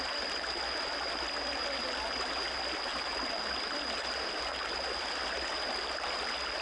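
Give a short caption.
Stream water running over rocks: a steady rushing hiss, with a thin, steady high-pitched tone above it.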